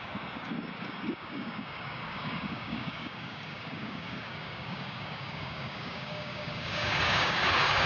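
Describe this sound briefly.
Airbus A330-300 twin jet engines on the landing rollout.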